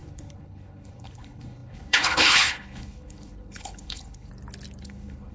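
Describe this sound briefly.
Menudo being ladled from a large aluminum stockpot into a bowl: liquid dripping and splashing, with small clicks of the ladle, over a steady low hum.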